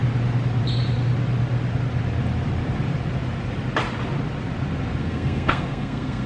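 Supermarket background noise: a steady low hum, with a short high beep about half a second in and two faint clicks later on.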